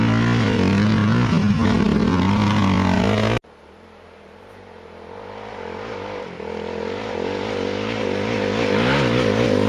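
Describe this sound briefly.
Suzuki DR350 dirt bike's single-cylinder four-stroke engine revving while ridden on a dirt trail, its pitch rising and falling with the throttle.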